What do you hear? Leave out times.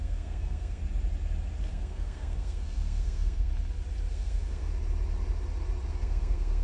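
Dodge Ram SRT-10's 8.3-litre Viper V10 idling steadily with a low rumble.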